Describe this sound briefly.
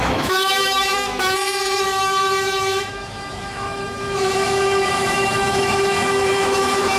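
Air horns on passing trucks sounding long, steady multi-tone chords, one sustained blast after another with short breaks between them.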